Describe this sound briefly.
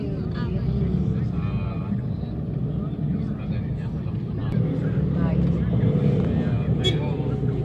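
Steady low engine and road rumble of a moving vehicle, with motor scooters passing close by and voices in the background.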